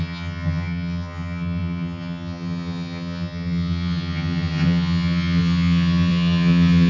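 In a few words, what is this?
vehicle engine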